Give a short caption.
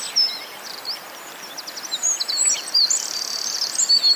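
Tropical forest ambience: many birds calling, with quick chirps and rapid trills, over a steady hiss.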